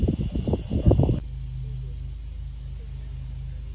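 Outdoor ambience: irregular low rustling and thumps over a steady high insect drone. Both cut off abruptly about a second in, leaving a quieter low steady hum.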